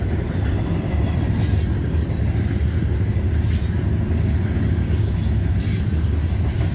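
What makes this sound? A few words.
freight train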